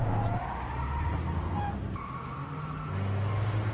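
A car accelerating hard with its tyres squealing on a concrete garage floor, as heard in a TV drama's chase-scene sound mix.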